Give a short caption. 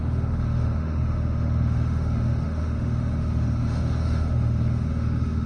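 Fishing boat's outboard motor running steadily at trolling speed: a low, even drone with a faint steady whine above it.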